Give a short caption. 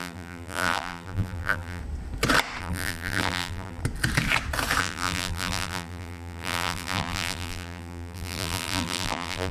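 Kitchen knife slicing and chopping a red onion on a plastic cutting board.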